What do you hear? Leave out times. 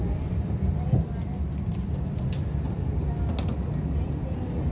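CTA 2600-series rapid transit car heard from inside while under way: a steady low rumble of the running gear and wheels on the rails, with occasional sharp clicks from the track.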